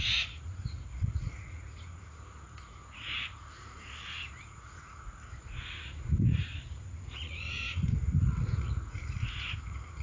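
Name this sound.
bird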